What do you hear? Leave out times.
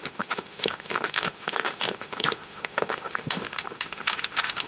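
Irregular crisp crunching and clicking, many small sharp cracks in quick uneven succession.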